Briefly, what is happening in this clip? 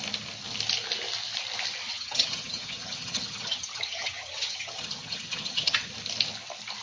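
Tap running into a bathtub while water is scooped with a plastic dipper and poured over hair to rinse it, splashing into the tub again and again.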